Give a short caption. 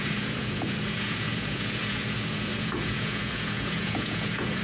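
Cooked beans sizzling in a hot skillet while a flat-edged wooden spoon stirs and crushes them. There is a steady sizzle, and the spoon knocks lightly against the pan now and then.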